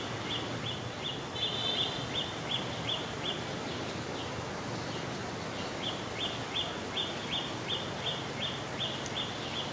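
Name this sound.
animal chirp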